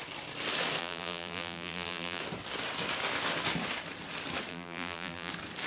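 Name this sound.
play tunnel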